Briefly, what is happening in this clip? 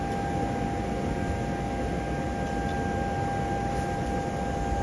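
Electric blower fan of an inflatable water slide running steadily as it inflates the slide: an even rush of air with a steady whine.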